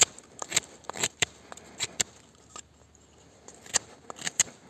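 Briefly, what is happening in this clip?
A knife blade whittling a stick of dry wood.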